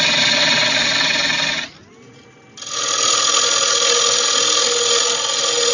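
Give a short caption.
Gouge cutting a spinning walnut-and-cherry square bowl blank on a wood lathe.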